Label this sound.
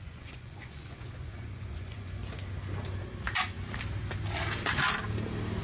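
metal parts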